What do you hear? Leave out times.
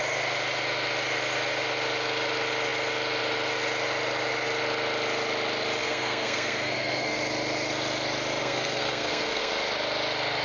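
A pressure washer's engine running steadily while an MTM foam cannon sprays soap foam onto a car with a continuous hiss.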